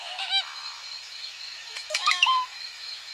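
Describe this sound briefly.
Flock of American flamingos honking.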